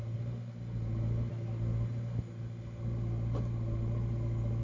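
Diesel engine of a JCB backhoe loader running steadily, a low constant drone, as the machine works stuck in deep mud.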